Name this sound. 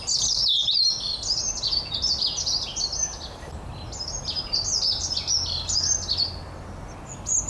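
bird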